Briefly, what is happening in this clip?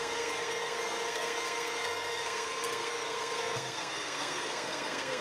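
Metal lathe drilling.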